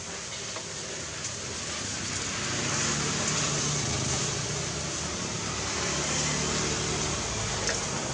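Street traffic noise, with a motor vehicle's engine growing louder about two and a half seconds in and staying loud.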